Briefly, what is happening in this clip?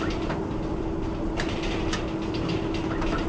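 Loud heavy machinery running: a steady hum over a low rumble, with frequent metallic knocks and clatter throughout.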